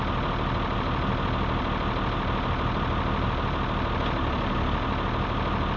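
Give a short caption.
Diesel farm machine engine idling steadily and evenly, with no revving.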